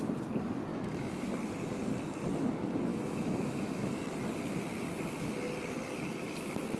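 Steady wind noise buffeting the microphone of a camera carried on a moving bicycle, mixed with bicycle tyres rolling on asphalt. A faint thin whine joins about a second in.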